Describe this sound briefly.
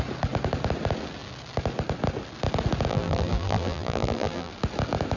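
Fireworks crackling.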